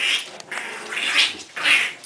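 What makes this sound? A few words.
dog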